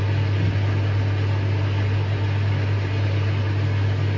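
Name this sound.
drain pump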